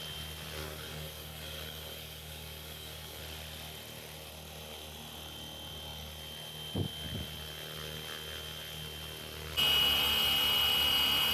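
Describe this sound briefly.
Small electric RC helicopter, a FlyWing FW450 V3, running with a steady high whine from its motor and rotor.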